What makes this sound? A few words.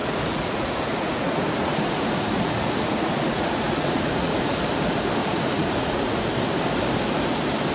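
stream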